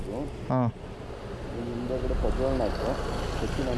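Voices talking over a steady low rumble from motorcycles at a petrol pump, with one short loud blip just under a second in.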